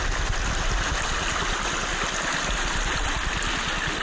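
Shallow creek running over rocks and small rapids: a steady rushing of water.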